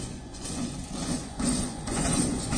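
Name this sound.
train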